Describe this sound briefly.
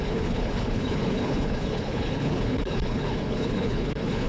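Special train hauled by an SP42 diesel locomotive, heard from aboard while running: a steady rolling rumble of wheels on the rails.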